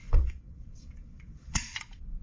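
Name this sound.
caulking gun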